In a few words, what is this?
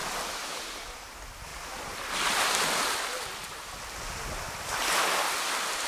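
ocean waves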